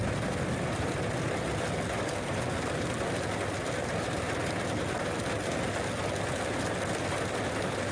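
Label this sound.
thunder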